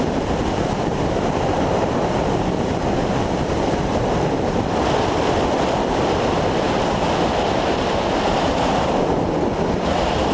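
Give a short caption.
Steady wind rush buffeting the microphone of a camera on a motorcycle moving at road speed, with the bike's running noise blended into it.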